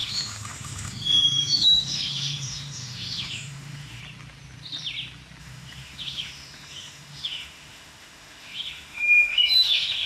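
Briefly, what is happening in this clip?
Songbirds singing in a spruce forest.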